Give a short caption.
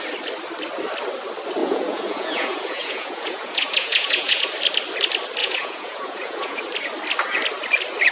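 Outdoor garden ambience.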